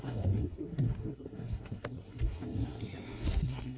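Footsteps of someone walking over dry forest ground and grass, an uneven thump every half second to a second with the rustle of dry grass and needles underfoot.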